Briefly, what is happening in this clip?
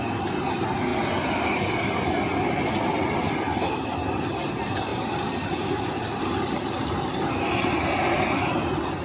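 Steady roar of a stir-fry stall's wok burner and cooking.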